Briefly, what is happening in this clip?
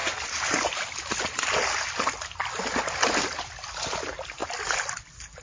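Irregular splashing and sloshing in shallow, weedy water as a large fish thrashes and a child's hands grab at it.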